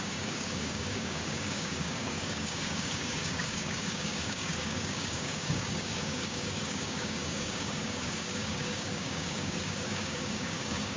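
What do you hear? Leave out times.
Water running steadily from a tap, an even rushing hiss.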